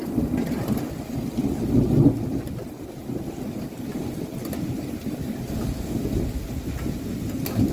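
Thunder rumbling through steady rain in a thunderstorm. The rumble swells one and a half to two and a half seconds in, eases off, and builds again near the end.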